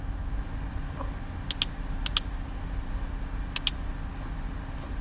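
Computer mouse clicking: four quick pairs of clicks, spaced irregularly, over a faint steady hum.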